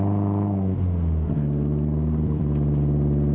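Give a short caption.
Engine notes of a Nissan 240SX with a turbocharged SR20DET four-cylinder and a Nissan 350Z's V6, heard one after the other while driving. Each revs up, drops back and holds a steady note, with abrupt cuts between clips.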